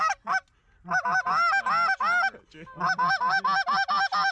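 Rapid, loud series of short goose honks and clucks, about six or seven a second, in three runs broken by brief pauses about a second in and near three seconds in.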